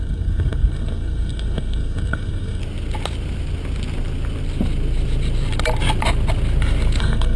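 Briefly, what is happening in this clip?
Wind buffeting the microphone: a steady low rumble.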